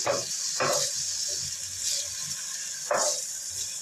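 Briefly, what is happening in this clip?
Shallots, garlic and ginger frying in oil in a non-stick pan with a steady sizzle.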